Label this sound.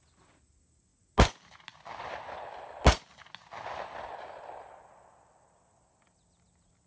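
pistol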